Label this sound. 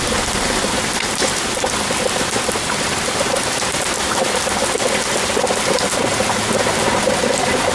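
rain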